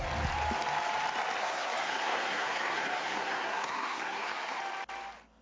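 Applause from an audience, stopping suddenly about five and a half seconds in, leaving near silence.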